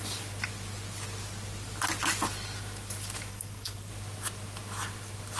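Pen writing on planner paper and light handling of the page: faint scratches and a few small ticks, with a short cluster of clicks about one and a half seconds in, over a steady low hum.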